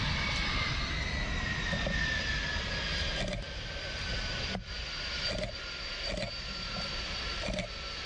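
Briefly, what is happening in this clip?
Jet aircraft engines heard across an airfield.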